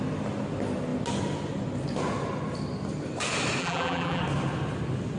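Badminton rackets striking the shuttlecock in a doubles rally: about five sharp hits a second or so apart, echoing in a large hall, the loudest a jump smash about three seconds in.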